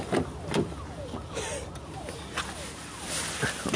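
Truck door being opened: three sharp clicks from the handle and latch in the first second, low rustling, then another sharp click near the end.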